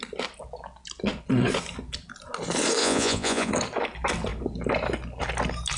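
Close-miked eating of spaghetti in tomato sauce: wet chewing with many small mouth clicks, and one long slurp of noodle strands about two and a half seconds in.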